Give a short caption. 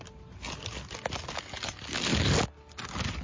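Clear plastic bag crinkling and rustling as it is gripped and handled, in irregular bursts.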